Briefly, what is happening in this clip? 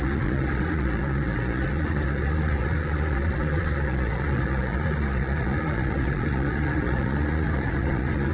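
Airbus A320 cabin noise during the climb, heard from a window seat just ahead of the wing: the IAE V2527-A5 turbofans and rushing airflow make a steady, loud, low drone with a faint steady hum above it.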